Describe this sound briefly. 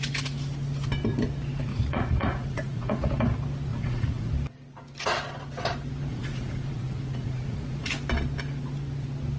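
Fruit pieces and a ceramic plate handled on a kitchen countertop.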